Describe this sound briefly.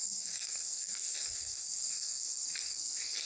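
Steady high-pitched chorus of insects in the grass and trees.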